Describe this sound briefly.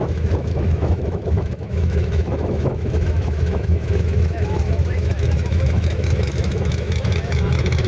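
Baja trophy truck's engine idling with a steady low rumble while the truck rolls slowly.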